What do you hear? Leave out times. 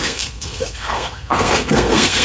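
Cardboard lens box being opened and emptied: scattered taps and scrapes of cardboard.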